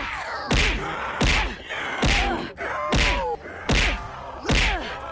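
A run of about seven heavy thuds, one every three-quarters of a second or so, each with a short falling tone after it.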